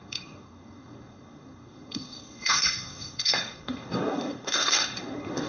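A metal measuring spoon clinking against glassware: a sharp clink with a short ring about two and a half seconds in, a second one soon after, then scraping and clattering of utensils on glass.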